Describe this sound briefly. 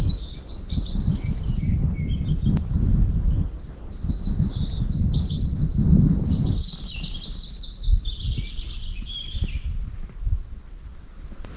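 Songbirds singing many short, high phrases over a low rumble.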